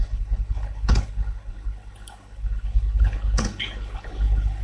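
Computer mouse clicking a few times, the sharpest clicks about a second in and again at about three and a half seconds, over a low steady hum.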